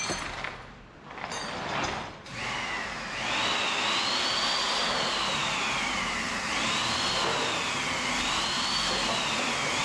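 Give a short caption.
A few knocks.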